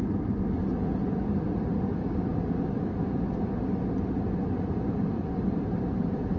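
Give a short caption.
Passenger jet cabin noise in cruise flight: a steady, unchanging low drone of engines and airflow, strongest in the low range, with a faint even hum above it.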